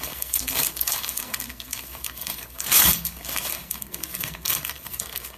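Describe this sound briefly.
Plastic packaging of decorative glass aquarium pebbles crinkling and rustling as it is handled.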